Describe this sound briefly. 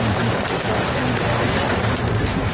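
Heavy rain hitting a car's windshield and roof, heard from inside the car.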